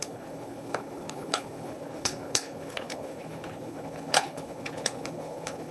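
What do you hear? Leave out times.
Hand ratchet wrench clicking and loose steel bolts clinking as the camshaft girdle plate bolts on a Honda R18 aluminium cylinder head are backed out.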